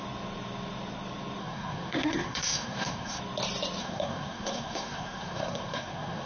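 Wooden spatula knocking against a stainless steel pan as it is lifted out and set down: a quick cluster of knocks ending in one sharp clack, followed by a few scattered light clicks and clinks of kitchen utensils.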